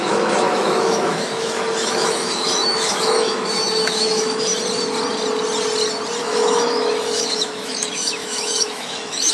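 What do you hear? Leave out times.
Outdoor ambience of birds chirping over a steady low drone that sinks slightly in pitch.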